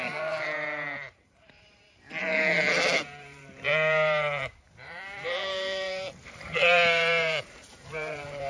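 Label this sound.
sheep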